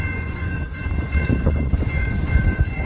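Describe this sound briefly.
Freight train rolling through a grade crossing.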